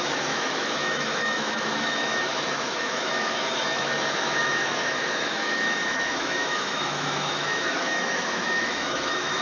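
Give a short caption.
Eureka Bravo upright vacuum running at full power over carpet, its motor freshly rebuilt with one new bearing.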